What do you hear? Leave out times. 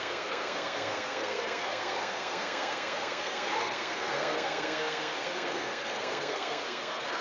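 Steady rushing background noise with faint, indistinct voices mixed in.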